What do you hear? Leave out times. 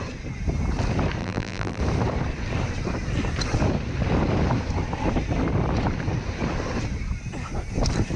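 Wind buffeting the microphone of an action camera on a mountain bike riding fast down a gravel trail. Under it the tyres rumble and crunch over the loose surface, and the bike rattles over bumps.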